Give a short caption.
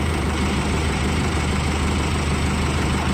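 Rebuilt 2.8-litre VM Motori four-cylinder common-rail diesel, newly swapped in, idling steadily.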